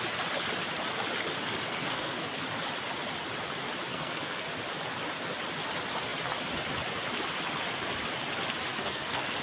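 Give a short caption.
Shallow rocky stream rushing over stones and small cascades: a steady, even rush of water.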